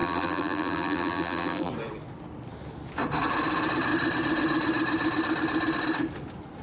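1987 Johnson 40 hp two-stroke outboard cranked on its electric starter with the choke on, three times in a row: a fast, even chugging that starts and cuts off sharply each time, and the engine doesn't catch.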